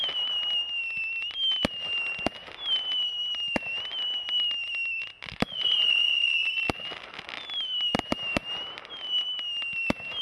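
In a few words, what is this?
firework cake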